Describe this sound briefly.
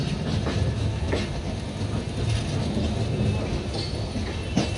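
Passenger train coaches running through a railway yard: a steady low rumble of the wheels on the rails, broken by irregular clacks as the wheels cross rail joints and points.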